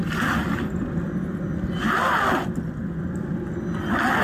Sound effects > Vehicles
final bus 28
bus, finland, hervanta